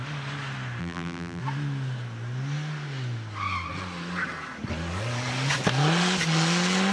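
Volvo 240 rally car's Redblock four-cylinder engine driven hard, the engine note rising and falling through gear changes and throttle lifts. About four and a half seconds in it drops off, then climbs and holds high at full throttle. Sharp exhaust pops and backfires come in over the second half.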